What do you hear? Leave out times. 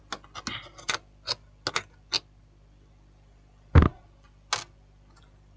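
Scattered sharp clicks and light clatter of small phone parts being handled, pressed into place and set down on a workbench during reassembly.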